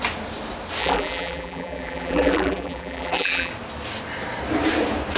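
Kitchen utensil drawer being worked: a few light knocks and rattles, a sharp metallic clink about halfway through as metal tongs are taken out, and a loud thump near the end as the drawer is pushed shut.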